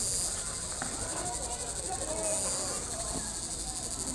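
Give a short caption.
Insects chirping in a chorus.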